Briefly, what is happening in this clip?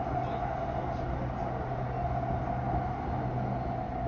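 JR East E233 series 0 electric train, heard from inside the car: the Mitsubishi IGBT inverter and traction motors hum over the rumble of the running gear.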